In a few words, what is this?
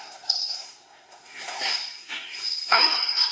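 dog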